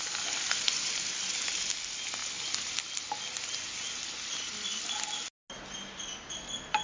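Raisins sizzling in hot ghee in a nonstick kadai, with sharp ticks of a wooden spatula against the pan as they are scooped out. The sizzle cuts off suddenly nearly five and a half seconds in, leaving a quieter stretch with a faint steady high whine and a few more ticks.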